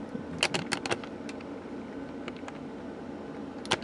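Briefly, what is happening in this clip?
Clicks and knocks of a camera being handled and lowered to a new position.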